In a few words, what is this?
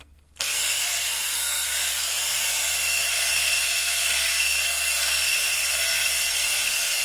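cordless drill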